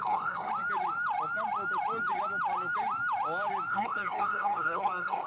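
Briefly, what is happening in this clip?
Ambulance siren on a fast yelp.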